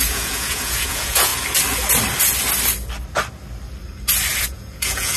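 Aerosol spray can hissing as it is sprayed into an open Dana 60 differential housing to clean it out: a long spray with several louder spurts, a pause about two and a half seconds in, then two more short sprays near the end.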